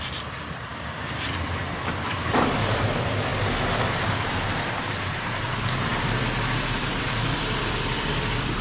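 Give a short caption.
Toyota FJ Cruiser's 4.0-litre V6 engine working at low speed as the truck crawls over sandstone, its revs rising and falling, with a steady haze of tyre and body noise.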